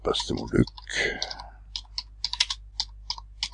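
Typing on a computer keyboard: a quick run of about a dozen keystrokes in the second half.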